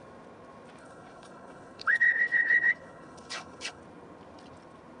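A person whistling a single recall note to call dogs, about a second long. It swoops quickly up and then holds on one slightly wavering pitch. Two short sharp knocks follow about a second later.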